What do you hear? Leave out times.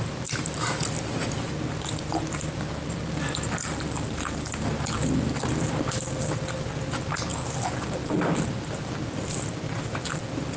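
Close-miked eating by hand: crisp bites into raw onion and chewing, with short sharp crunches scattered throughout.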